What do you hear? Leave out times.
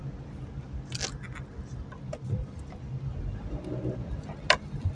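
Car cabin noise while driving on a wet road: a steady low rumble of engine and tyres, with scattered sharp ticks at irregular intervals.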